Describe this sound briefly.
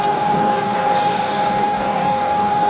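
A motor running steadily with a constant whine.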